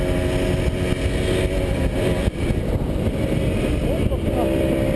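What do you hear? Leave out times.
Yamaha DT175 single-cylinder two-stroke motorcycle engine under way, its note climbing through each gear and dropping back at the gear changes several times, with wind rushing over the microphone.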